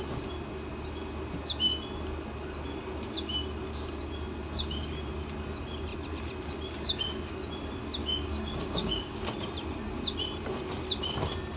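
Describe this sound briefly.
Goldfinch fledgling calling.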